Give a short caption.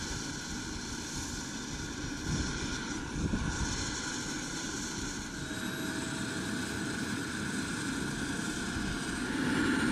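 Small gas-turbine engine of a radio-controlled MD-600N scale helicopter starting and spooling up to ground idle.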